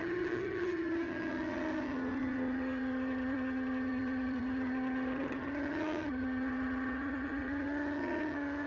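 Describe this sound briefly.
Race-prepped sport motorcycle's engine at high revs on track, heard from on board. The pitch rises and falls as the rider accelerates and brakes through the corners.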